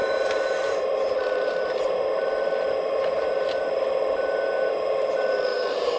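Steady electric whine of RC hydraulic machinery, the pump motor of the scale excavator and crushing plant. Over it, a reversing beeper sounds six evenly spaced beeps about once a second, then stops.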